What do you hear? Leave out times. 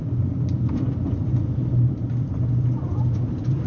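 Cabin sound of a KiHa 281 series diesel express railcar slowing alongside a station platform: a steady low drone from the engines and running gear.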